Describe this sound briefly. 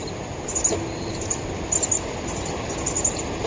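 Insect stridulating.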